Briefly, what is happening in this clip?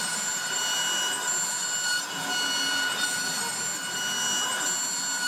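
CNC router spindle running with a steady high-pitched whine while its bit routes a panel groove into a wooden door, with the hiss of the bit cutting through the wood.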